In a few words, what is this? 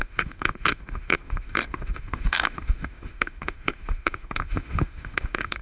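camera harness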